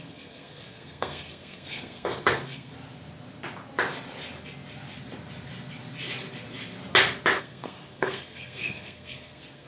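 Chalk writing on a blackboard: faint, short taps and scrapes in irregular clusters as letters are formed.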